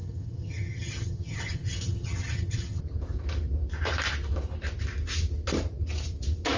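Translucent plastic cash envelopes rustling and crinkling as they are shuffled and sorted by hand, in a run of short rustles that grow louder from about three and a half seconds in. Two sharp taps come near the end, the second the loudest, as the stack meets the tabletop.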